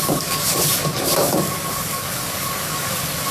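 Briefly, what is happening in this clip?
Metal ladle scraping and knocking against a wok as cubes of winter melon are stir-fried and tossed, over a steady sizzling hiss.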